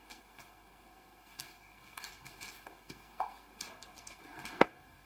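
A dog pawing at a bug on a tiled floor: scattered light scuffs and taps of its paws and claws, with one sharp click near the end.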